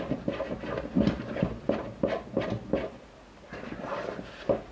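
Wooden spoon stirring a thick semolina dough in a saucepan, each stroke a short knock against the pot, about three a second; the stirring pauses about three seconds in, with one more knock near the end.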